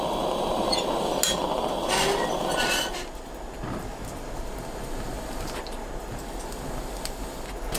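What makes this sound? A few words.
campfire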